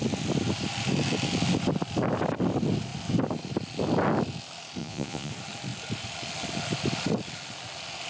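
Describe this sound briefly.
Electric sheep-shearing machine running steadily, its handpiece cutting through the fleece of a horned Jacob sheep.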